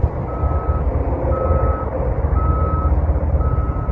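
Reversing alarm beeping: a single high tone repeating evenly about once a second, four beeps, over a steady low rumbling noise.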